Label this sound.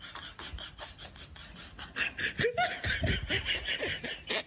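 laughter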